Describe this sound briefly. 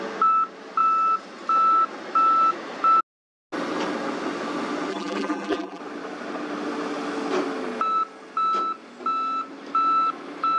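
Heavy earthmoving machinery at work, a crawler bulldozer close by, its diesel engine running with a steady drone.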